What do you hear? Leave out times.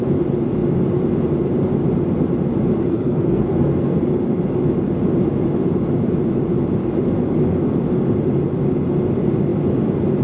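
Steady cabin drone of a Boeing 737-800 in flight, heard from a rear seat behind the wing: the CFM56-7B turbofan engines and rushing airflow making an even, unbroken noise with a constant low hum.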